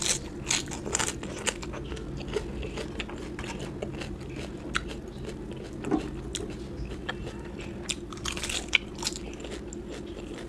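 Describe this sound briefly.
Close-miked eating.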